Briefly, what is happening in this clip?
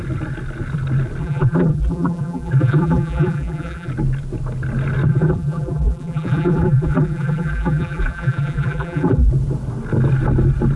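Single racing scull being rowed.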